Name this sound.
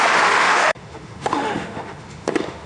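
applause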